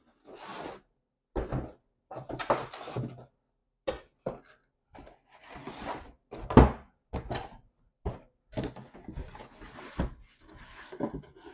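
Boxes and packaging handled during an unboxing: a run of knocks and thunks with stretches of rustling and scraping in between, the sharpest knock about six and a half seconds in.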